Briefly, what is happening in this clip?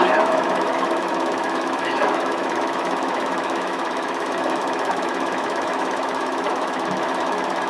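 Steady mechanical whirring and clatter of a small motor-driven mechanism running evenly.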